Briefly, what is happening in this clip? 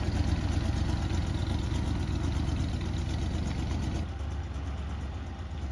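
Carbureted gas engine of an old Class C motorhome running as it drives off, a low steady rumble that grows fainter as it goes. The engine has just been coaxed into running after a long, hard start on a cold morning.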